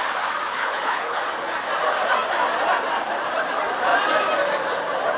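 An audience laughing together, a steady wash of many people's laughter.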